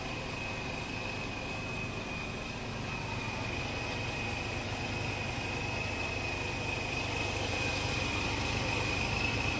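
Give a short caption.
Scania R410 tractor unit's inline-six diesel idling steadily, heard from inside the cab, with a constant high-pitched whine over the low engine hum.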